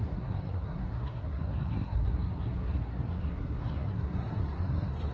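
A steady low outdoor rumble, with short, faint chirps from a male red-winged blackbird scattered through it.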